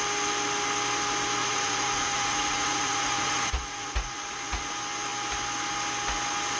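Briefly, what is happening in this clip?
Seamer Down Now seam-cooling blower running steadily with a constant motor whine, cooling hot-melt seam tape on a carpet seam.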